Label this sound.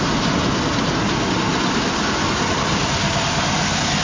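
grain auger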